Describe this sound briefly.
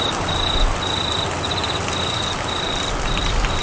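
Steady rain falling.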